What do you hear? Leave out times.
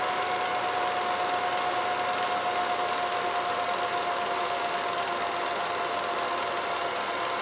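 Film projector running: a steady motor whine that sinks slowly in pitch, over a continuous mechanical rattle and hiss.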